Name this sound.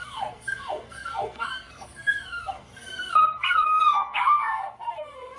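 dog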